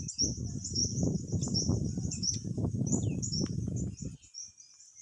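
Wind buffeting the phone's microphone in loud, uneven low gusts that die away about four and a half seconds in, over continuous high, rapid bird chirping.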